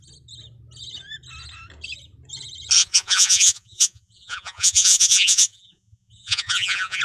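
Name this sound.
budgerigar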